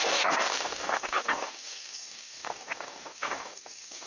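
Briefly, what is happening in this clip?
Electric arc welding on a steel truck rear axle housing.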